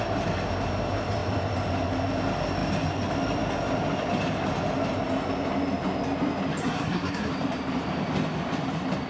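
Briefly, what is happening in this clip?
Montana Rail Link diesel locomotives, the mid-train helpers of a long grain train, rolling slowly past with their engines running and wheels clicking over the rail.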